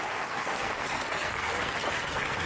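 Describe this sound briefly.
A crowd clapping steadily.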